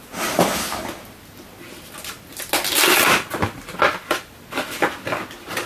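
Plastic dog-treat pouch crinkling and rustling as it is torn open and pulled apart by hand, with a loud crackle about three seconds in and smaller crinkles after.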